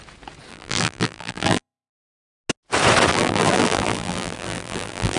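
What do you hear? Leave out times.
Duvet rustling and fabric rubbing right against a phone's microphone as it is handled.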